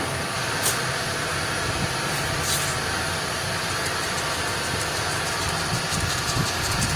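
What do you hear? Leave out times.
Steady street noise, an engine-like rumble with hiss, under faint rapid clicks of a knife cutting through watermelon flesh.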